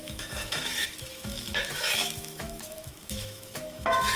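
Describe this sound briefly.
Egg and diced potatoes sizzling in a cast-iron skillet while a wooden spatula scrapes and stirs through the pan in a few separate strokes.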